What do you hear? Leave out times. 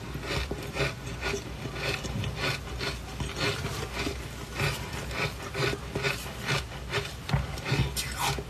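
Close-up crunching and chewing of soft, powdery ice chunks dusted with matcha powder.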